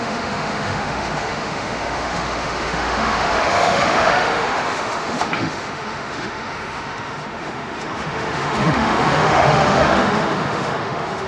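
Two vehicles passing by on a road, one after the other; each swells up and fades away, with a couple of sharp clicks about five seconds in.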